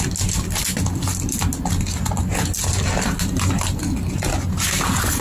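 Paper rustling and crinkling as hands press and handle a handmade journal block of painted paper-bag pages: many short scattered rustles, with a longer, denser rustle about four and a half seconds in as the book is opened.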